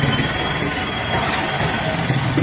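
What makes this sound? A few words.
engine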